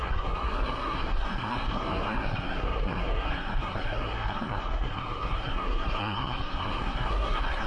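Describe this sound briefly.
Ocean surf washing ashore, a steady rushing noise, with wind buffeting the microphone in a gusty low rumble.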